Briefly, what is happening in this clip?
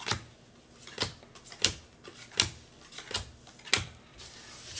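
Trading cards being handled and set down on a table while being sorted, a sharp click each time.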